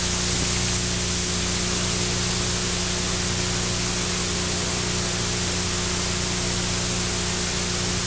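Steady hiss and a low, even hum from VHS tape playback, with no other sound on the track.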